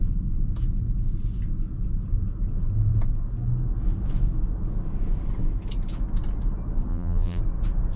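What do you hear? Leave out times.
Steady low road and tyre rumble inside the cabin of a Tesla electric car driving along, with no engine sound, and a few faint clicks.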